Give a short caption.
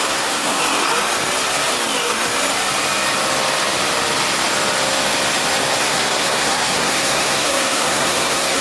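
Electric drill mounted in a homemade plywood stand, spinning an 18 cm sanding disc.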